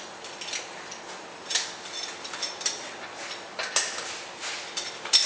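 Irregular metallic clicks and clinks of a hand wheel-nut wrench being worked on a truck's wheel nuts.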